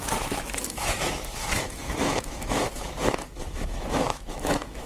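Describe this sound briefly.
A person biting into and chewing clumps of frozen shaved ice, a dense, irregular run of sharp crunches.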